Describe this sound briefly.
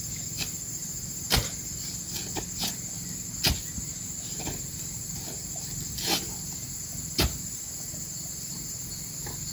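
Steady high insect chorus.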